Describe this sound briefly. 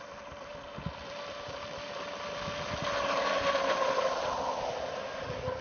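Pro Boat Blackjack 24 electric RC catamaran's brushless motor whining at speed, with the hiss of its spray.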